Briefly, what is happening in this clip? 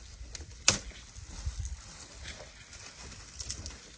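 African elephants browsing on dry bushes close by: scattered twig snaps and rustling.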